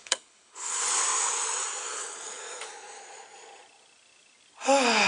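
A woman's slow, deliberate breath close to the microphone, lasting about three seconds and fading away, after a small click. Near the end comes a louder voiced sigh that falls in pitch.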